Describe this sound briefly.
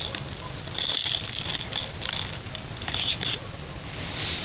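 Dry, crumbly rotten wood from the saw's handle socket crackling and rustling under fingers on a plastic tarp, in several short bursts.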